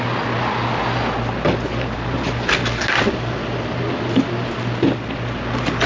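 Irregular small clicks and taps of pop rivets being handled and pushed into the holes of a plastic kayak accessory rail, over a low steady hum.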